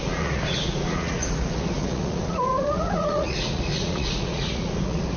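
Black hen pecking at a ripe fig through chicken wire: a run of soft, quick taps, with one short wavering animal call about halfway through.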